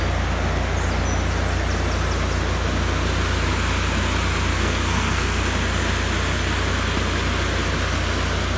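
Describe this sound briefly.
Narrowboat's diesel engine running with a low, steady hum as the boat moves into a lock, over a steady rushing noise.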